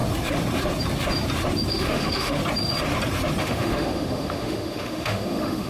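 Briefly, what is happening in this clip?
1915 steam traction engine running on the belt to a threshing separator, its exhaust chuffing in a quick, even beat over a steady hiss of steam.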